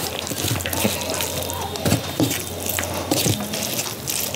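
Fingers squishing and mixing rice with curry on a plate: faint wet squelches and small clicks, with one sharper click about halfway through.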